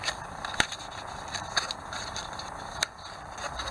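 Stiff card envelope being folded and handled, rustling and scraping with a few sharp clicks.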